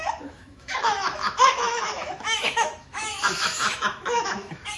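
A baby laughing in repeated bursts while being lifted up and down, with an adult woman laughing along; the laughter picks up about a second in after a brief lull.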